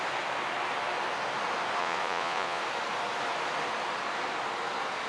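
Airbus A320's twin jet engines running at taxi power: a steady rushing hiss with a faint, steady whine on top.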